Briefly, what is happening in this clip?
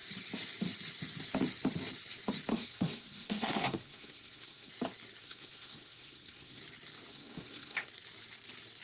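Rice with carrots and peas sizzling in a hot nonstick pan while a wooden spatula stirs and scrapes it, with many short scrapes and clicks.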